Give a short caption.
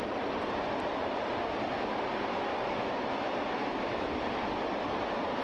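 RS-25 liquid-hydrogen/liquid-oxygen rocket engine firing steadily in a hot-fire test: a continuous, even rush of noise that holds one level throughout.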